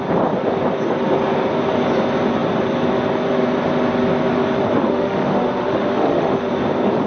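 Steady drone of ship's engines and machinery: a constant hum with several steady tones over a rumble, unchanging throughout.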